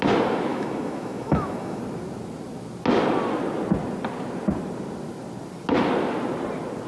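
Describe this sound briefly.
Fireworks display.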